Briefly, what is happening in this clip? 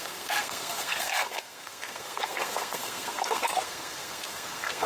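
Hands rummaging in a drawstring leather pouch on a canvas backpack: rustling and scattered clicks and taps as small items inside are moved about, in short clusters.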